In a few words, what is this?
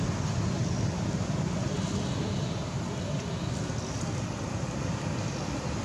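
ambient rumble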